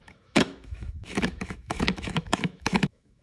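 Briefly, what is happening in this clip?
Clinks and knocks of ingredients being dropped into a plastic blender jar and the jar being handled.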